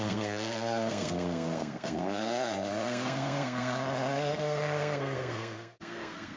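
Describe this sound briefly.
Peugeot 208 rally car's engine revving up and down hard as it drives the stage.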